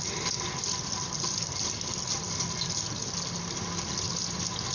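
Kitchen tap running steadily onto potatoes in a plastic basket in a steel sink while they are rubbed clean by hand under the stream.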